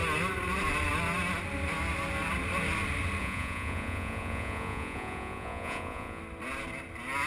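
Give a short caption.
2003 Suzuki RM125 single-cylinder two-stroke motocross engine run hard over rough ground, its pitch rising and falling with throttle and gear changes.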